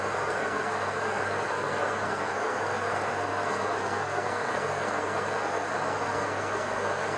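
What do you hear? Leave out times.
Metal lathe running while a boring bar cuts inside the bore of a turned metal boss: a steady machining noise.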